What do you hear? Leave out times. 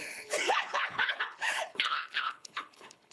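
A young man and woman celebrating with excited vocalising.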